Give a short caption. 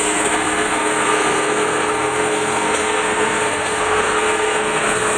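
Large metal-spinning lathe running, its motor giving a steady two-note hum under a continuous rushing noise from the spinning tool rubbing on the rotating sheet-metal blank as it is pressed into shape.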